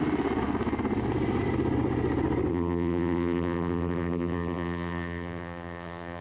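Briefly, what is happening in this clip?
Kamov Ka-52 attack helicopter in flight: a loud, steady drone from its coaxial rotors and twin turboshaft engines.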